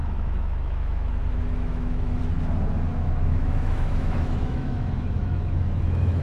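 Steady low rumbling drone of a suspense soundtrack, with faint held tones above it.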